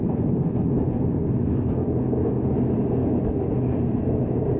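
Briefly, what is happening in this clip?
Seoul Metro 4000 series electric train heard from on board, running with steady loud wheel and track noise.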